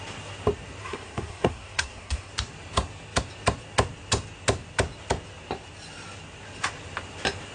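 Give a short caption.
Chinese cleaver chopping cooked goose on a thick wooden chopping block.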